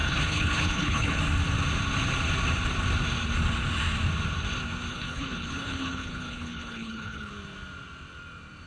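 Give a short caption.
KTM RC 390's single-cylinder engine and heavy wind rush while riding at speed.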